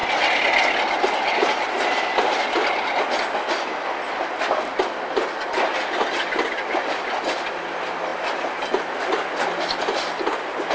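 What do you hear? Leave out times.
Class 47 diesel-electric locomotive passing close by and moving away.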